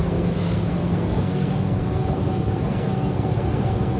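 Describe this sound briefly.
Yamaha 250 SHO V6 four-stroke outboard running steadily with the boat under way, its note rising gently now and then, over wind on the microphone and water rushing past the hull.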